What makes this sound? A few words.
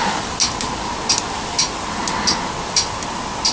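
paint drips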